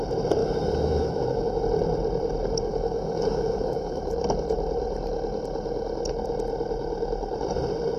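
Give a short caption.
Motorcycle running at low town speed, heard from a camera mounted on the bike: a steady engine and wind noise, with scattered faint ticks.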